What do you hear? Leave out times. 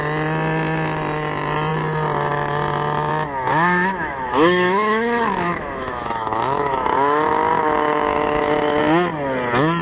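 Small two-stroke gasoline engine of a 1/5-scale RC truck, revved up and down in repeated bursts as it is driven, with steady stretches at part throttle between them.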